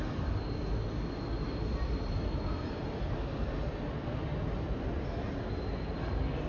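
Steady low rumble of busy city ambience, with a faint thin high whine that comes and goes twice.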